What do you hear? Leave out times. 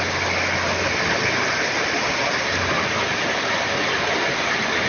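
Heavy rain with hail falling, a dense steady hiss.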